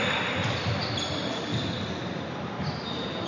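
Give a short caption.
Basketball game on an indoor court: the ball bouncing on the floor and sneakers squeaking in short chirps.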